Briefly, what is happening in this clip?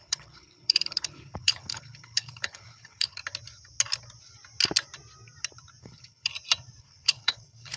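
Ratchet wrench clicking in short, uneven strokes as it turns the nut of a threaded bush puller on a motorcycle swingarm, drawing out the worn swingarm pivot bush.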